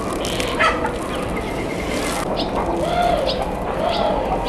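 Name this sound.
animal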